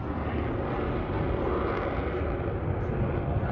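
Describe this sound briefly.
Loud, continuous jet noise from a USAF F-35A Lightning II's single afterburning turbofan engine (Pratt & Whitney F135) as the fighter flies its display overhead.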